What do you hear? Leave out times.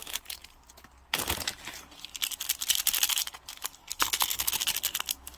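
Plastic instant-ramen packaging crinkling and a seasoning packet being torn open, in several rustling bursts.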